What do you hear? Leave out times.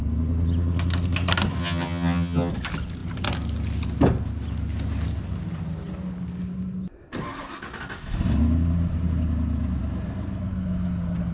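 Pickup truck engine running under load as it drags a timber log off a trailer by a chain.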